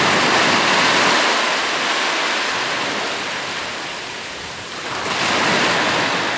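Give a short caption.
Ocean surf.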